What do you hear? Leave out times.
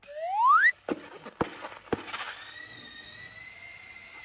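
Several light clicks and taps.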